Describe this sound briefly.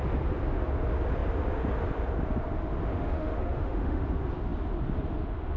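Steady rumble of a car driving along: tyre and road noise with the engine, deepest in a low drone.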